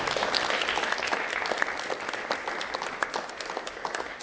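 Audience applauding, many hands clapping together, slowly thinning out toward the end.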